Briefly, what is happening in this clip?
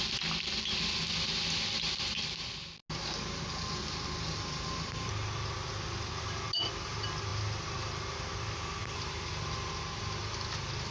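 Plantain slices frying in hot oil: a steady sizzle with many small crackles.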